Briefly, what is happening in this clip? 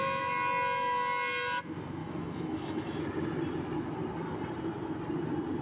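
Steady engine and road noise from a vehicle driving on a highway.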